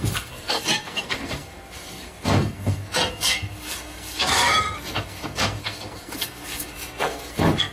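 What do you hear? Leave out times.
Workshop clatter: irregular clanks and knocks of rubber hoses and hand tools being handled on a metal-topped work table, over a low steady hum.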